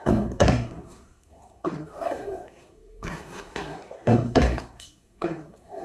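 Wooden spoon stirring thick curry in a granite-coated pan, the spoon knocking against the pan in a string of dull thunks, roughly one a second, with the wet stir of the gravy between them.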